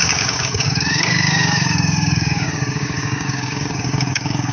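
Motorcycle engine running at low speed with an even throb, the bike being ridden over a spread sesame crop to thresh it.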